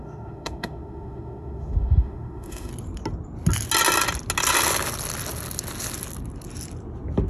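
Sunflower seeds poured by hand into a shallow metal lid, a dense rattling patter lasting about two and a half seconds and loudest in its first half. A single sharp knock follows about seven seconds in.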